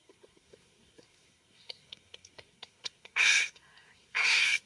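A man's mouth and throat sounds after gulping a raw egg: small wet clicks and swallows, then two loud, short, breathy huffs about a second apart.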